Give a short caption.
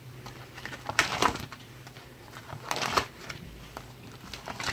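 Plastic nine-pocket card sleeve pages in a binder being turned by hand: four faint, short crinkling rustles.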